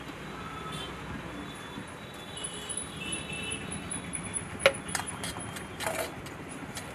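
A steel spoon clinking against a small steel bowl as a snack mixture is stirred, a few sharp clinks with the loudest about five seconds in, over steady street-stall background noise.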